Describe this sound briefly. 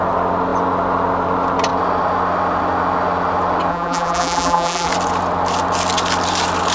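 Steady engine and road drone inside a moving vehicle's cabin.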